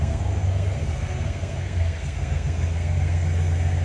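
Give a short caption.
Hot rod's V8 engine idling with a steady, low rumble.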